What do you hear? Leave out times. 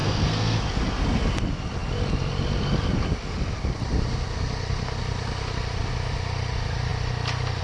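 Yamaha FZ-09's three-cylinder engine running as the motorcycle rolls slowly.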